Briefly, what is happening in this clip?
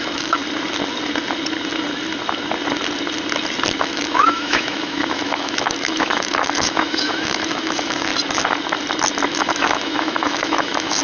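Wooden toothpick scraping corrosion off the face of a corroded coin: many short, irregular scratches and ticks of wood on metal and crumbling crust.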